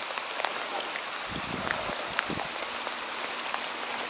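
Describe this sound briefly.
Steady rain falling on the lake and the boat: an even hiss scattered with many small drop ticks.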